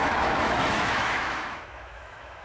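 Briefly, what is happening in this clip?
Jet engines of a twin-engine airliner climbing out after takeoff: a loud, steady rush of engine noise.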